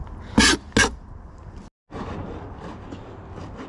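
Kitchen knife chopping squid on a plastic cutting board: two loud, sharp knife strokes in the first second, then after a brief dropout fainter, lighter chopping.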